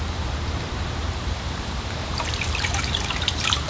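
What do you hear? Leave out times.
Water splashing and dripping back into a pot as a small submersible fountain pump is lifted out of it by hand.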